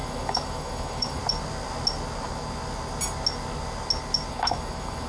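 About eight short, sharp high ticks at irregular intervals over a faint steady hum: the keys and selector wheel of a Jeti DS-12 radio transmitter being worked to set a timer.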